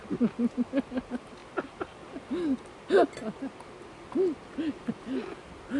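A person chuckling with the mouth closed: a quick run of short hummed 'hm-hm' sounds, then a few longer ones, with one louder voiced laugh about two and a half seconds in.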